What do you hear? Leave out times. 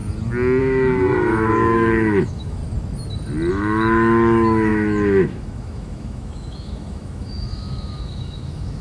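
Domestic cattle mooing.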